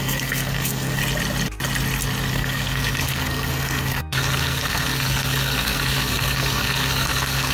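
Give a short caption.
Chicken gizzards frying in hot oil in a pan: a steady sizzle with fine crackling, over a low steady hum.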